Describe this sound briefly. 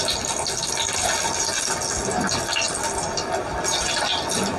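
Cabbage pakora batter deep-frying in hot oil in a steel kadai: a steady sizzle with many small pops and crackles.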